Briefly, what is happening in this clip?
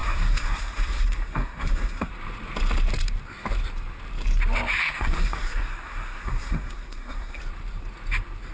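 Mountain bike descending a rough dirt trail at speed: tyres rattling over dirt and roots, wind rumbling on the microphone, and sharp knocks as the bike jolts over bumps and drops.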